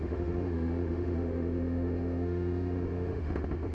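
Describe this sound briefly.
BMW S1000R's inline-four engine running steadily at low revs.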